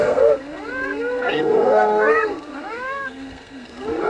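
A crowd of spotted hyenas calling over one another: many overlapping calls that each swoop up and back down, close together throughout, as the pack mobs lions on a kill.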